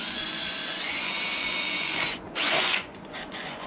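Cordless drill boring a pilot hole into the bottom of a vinyl railing section. The motor runs for nearly three seconds, its whine rising in pitch as it speeds up, then stops, and a second short burst of drilling follows.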